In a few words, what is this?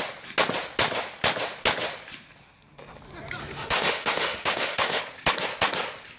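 pistol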